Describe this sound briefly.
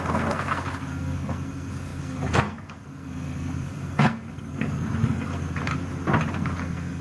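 Volvo excavator's diesel engine running steadily while its bucket rakes and spreads rip-rap rock down a slope.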